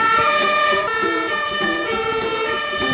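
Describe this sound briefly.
Fire engine's two-tone siren, switching steadily back and forth between a high and a low note.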